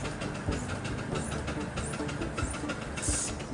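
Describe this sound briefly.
Live-steam scale model locomotive chuffing.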